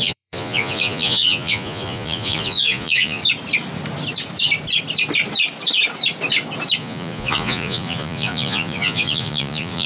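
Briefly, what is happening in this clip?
A flock of young chickens peeping rapidly in quick, high chirps while they feed.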